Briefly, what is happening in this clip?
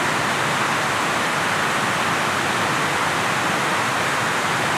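Steady rush of flowing river water, an even noise that stays at one level throughout.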